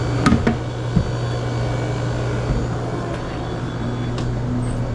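A steady low mechanical hum, with a few sharp clicks and knocks in the first second and a half.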